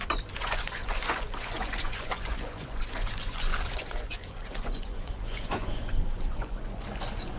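Water splashing and dripping as a dip net scoops live baitfish out of a boat's livewell, with irregular small splashes over a steady low rumble.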